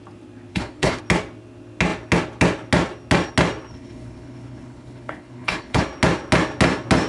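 Claw hammer tapping a tiny nail, held in needle-nose pliers, through a metal hiking-staff medallion into hard wood. Two runs of quick light taps, about three a second, with a pause of about a second and a half between them.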